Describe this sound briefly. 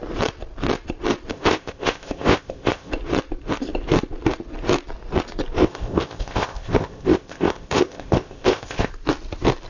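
Crunching of frozen matcha and milk-powder shaved ice being bitten and chewed: rapid, continuous crunches.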